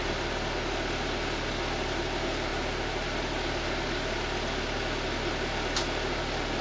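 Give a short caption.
Steady drone of a parked fire engine's idling diesel engine and cab ventilation, heard from inside the cab.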